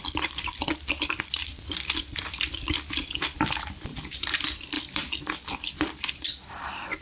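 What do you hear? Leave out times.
Close-miked eating sounds of thick bomal (sea-snail) porridge.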